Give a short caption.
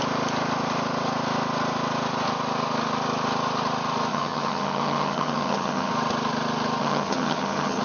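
Carver 168 single-cylinder four-stroke engine, freshly fitted with a new piston, running steadily with no load.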